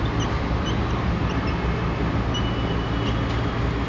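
Whiteboard marker squeaking in short, high chirps as letters are written, with one longer squeak about two and a half seconds in, over a steady low room hum.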